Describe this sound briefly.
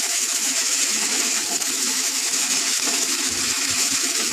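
Pasta and vegetables sizzling in hot oil in a pan, a steady hiss.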